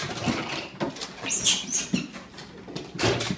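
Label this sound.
pet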